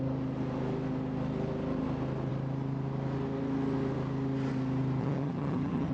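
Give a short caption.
A 2005 Husqvarna lawn tractor's 24 hp Briggs & Stratton V-twin engine running steadily at a constant speed while the tractor mows.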